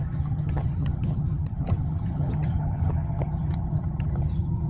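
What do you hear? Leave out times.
Footsteps of a person walking on pavement: a steady run of light clicks over a low rumble.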